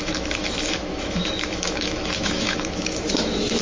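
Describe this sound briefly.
Trading card handled between fingers: scattered light clicks and rustling of card stock and plastic.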